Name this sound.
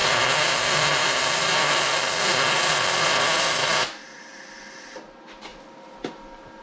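welder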